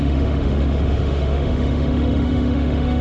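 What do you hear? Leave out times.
KTM 450 EXC's single-cylinder four-stroke engine running steadily under way, heard onboard with wind and road rush.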